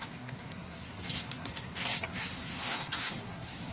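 A paper page of a picture book being turned by hand: a short papery rustle with a few light clicks, starting about a second in and lasting about two seconds.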